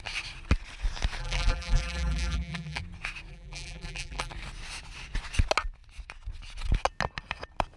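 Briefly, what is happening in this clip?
Car cabin noise while driving at night in the rain.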